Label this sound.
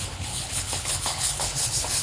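rubbing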